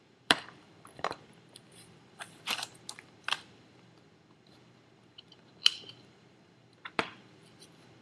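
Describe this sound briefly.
Hands handling a cardboard box and an iPad: about eight scattered taps, clicks and knocks.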